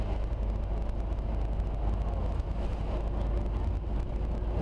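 Scania OmniCity single-deck bus under way, heard from inside the passenger saloon: the diesel engine and drivetrain give a loud, steady low rumble, with road and rattle noise over it.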